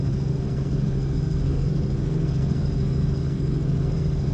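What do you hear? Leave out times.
Helicopter in flight: a steady low drone of engine and rotors with a constant high whine above it.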